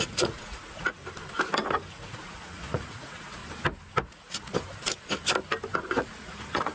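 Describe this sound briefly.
Machete blade chopping and splitting bamboo on a wooden block: irregular sharp knocks and cracks, often several in quick succession.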